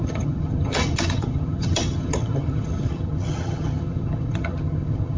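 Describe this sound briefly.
Scattered small metallic clicks and taps of a screwdriver and screws being worked into a cassette deck's chassis in a tight spot.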